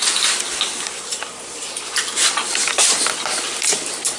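A few faint clicks and light taps of a metal spoon against a ceramic bowl, with more of them in the second half, over quiet room hiss.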